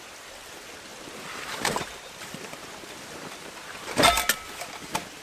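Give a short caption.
Camping gear being handled and set down at a tarp shelter: rustling with a few scattered knocks and clunks, one with a brief ringing tone, over a steady outdoor background hiss.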